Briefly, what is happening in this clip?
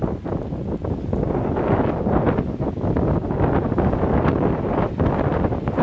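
Heavy trucks running close by.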